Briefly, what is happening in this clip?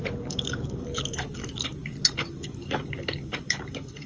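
Close-miked chewing and biting of roasted food, with many small sharp clicks throughout.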